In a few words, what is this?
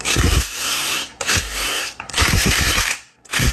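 power tool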